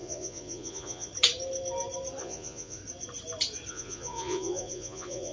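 Crickets chirping in a steady, fast, even pulse, with two sharp clicks about one and a half and three and a half seconds in.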